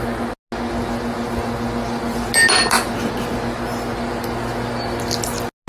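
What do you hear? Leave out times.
A spoon clinking against a glass mixing bowl while spices are added.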